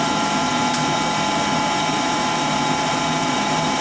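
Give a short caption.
Steady machine whirring with several whining tones held throughout, broken by four short sharp ticks.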